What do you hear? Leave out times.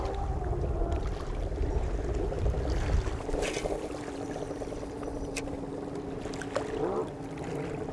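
Spinning reel being cranked to retrieve a lure.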